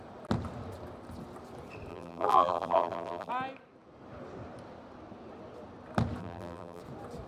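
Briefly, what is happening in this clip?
Table tennis rallies: a celluloid-type ball clicking off bats and table, with a few louder thuds.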